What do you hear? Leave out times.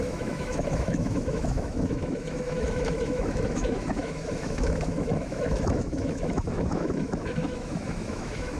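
Wind buffeting the camera microphone over the continuous rumble and rattle of a full-suspension mountain bike rolling over a dirt singletrack, with frequent small knocks from roots and rocks.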